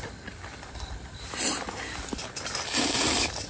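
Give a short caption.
Eating sounds at a table: light clicks of tongs and chopsticks on a plate, chewing, and several short crinkling bursts as the foil-paper lid of an instant cup noodle is peeled and folded back.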